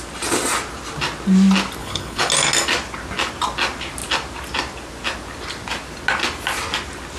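Chopsticks and spoons clicking and clinking against bowls and plates during a meal, a dozen or so sharp irregular clicks, with a short low hum about a second in.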